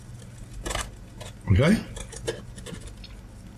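Black marker pen scribbling over a piece of clear acrylic, a run of quick scratchy strokes.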